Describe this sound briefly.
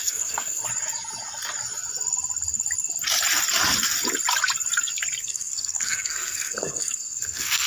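Night insect chorus: a steady, high-pitched, pulsing trill that runs without a break. Scattered rustles and knocks close by.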